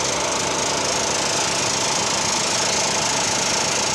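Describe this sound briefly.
A homemade belt-driven branch chipper, powered by a small engine, running under load and chewing branches into wood chips: a loud, steady mix of engine noise and the hiss and crackle of chipping.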